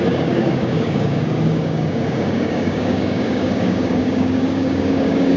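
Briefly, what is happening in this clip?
Steady drone of engines running.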